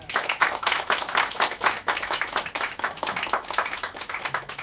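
Small audience applauding, many hands clapping together, easing off near the end.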